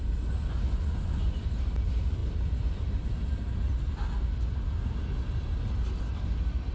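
Freight cars of a manifest train rolling past on the rails: a steady, heavy rumble of steel wheels on track.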